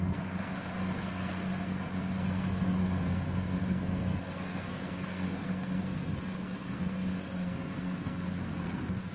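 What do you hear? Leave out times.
Kubota DC-70 rice combine harvester working in the field: its diesel engine running steadily under load with a deep hum, over the rattle and rush of the cutting and threshing machinery.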